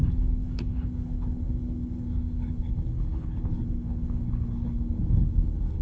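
Wind on the microphone and water rushing along the hull of a small sailboat under sail, with a steady low hum running underneath and a few light clicks.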